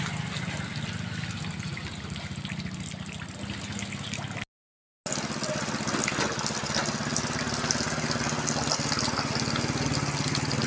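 Heavy rain falling steadily, with a small motorcycle engine humming underneath until near the end. The sound drops out briefly about four seconds in.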